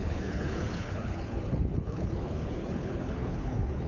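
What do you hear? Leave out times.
Car driving slowly through city traffic: a steady rumble of engine, tyre and street noise.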